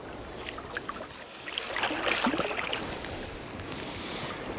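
Shallow seawater splashing and sloshing as a hooked sea-run brown trout thrashes at the surface beside a wading angler, louder from about two seconds in.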